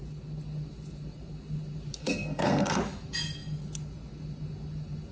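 Kitchen scissors clicking and clinking against a hard counter: a quick cluster of three knocks about two seconds in, followed by a brief metallic ring. A steady low hum sits underneath.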